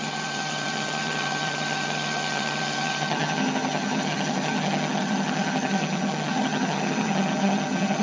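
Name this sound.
lathe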